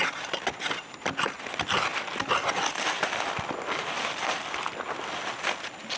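A small metal digging blade chops and scrapes into dry, crumbly soil, loose earth crackling and trickling. The strokes are irregular and follow each other quickly.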